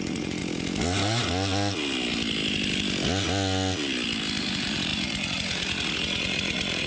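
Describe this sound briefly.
Stihl MS 362 two-stroke chainsaw idling, with two short throttle blips.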